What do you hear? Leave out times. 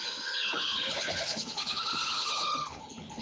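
A pen full of young goat kids bleating, many overlapping calls that rise and fall in pitch, one after another with hardly a pause.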